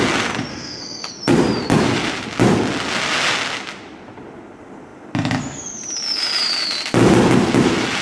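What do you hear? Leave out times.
A 140-shot compound firework cake firing a rapid sequence of shots: launch thumps and aerial bursts with crackle. Several high whistles fall in pitch between the bursts.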